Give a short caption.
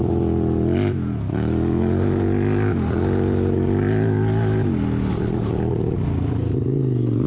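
Engine of a 100-horsepower Power Wheels 4x4 build being driven hard, revving up and dropping back again and again as the throttle is worked through the corners, heard from close behind.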